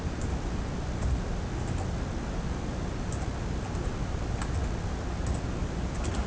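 Computer keyboard typing: short, irregular keystrokes in small bursts. Under them runs a steady low background noise.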